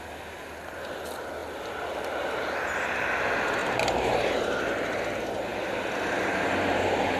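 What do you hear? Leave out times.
Road bicycle rattling over cobblestones.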